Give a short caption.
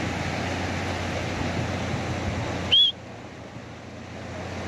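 Steady wind rumble on the microphone and surf washing on the beach.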